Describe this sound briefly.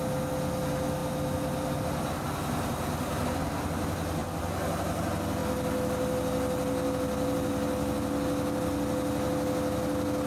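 Diesel locomotive engine running under power as the locomotive moves along the line, heard from the cab, with a steady whine over the engine hum.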